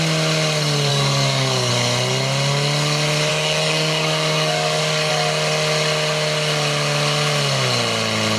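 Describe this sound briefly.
Portable fire pump's petrol engine running hard under load as it drives water through the attack hoses.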